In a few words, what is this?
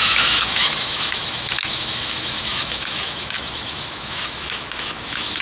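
RC car motor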